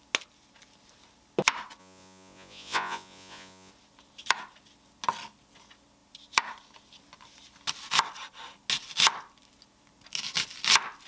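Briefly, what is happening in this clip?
Chef's knife cutting food on a wooden cutting board.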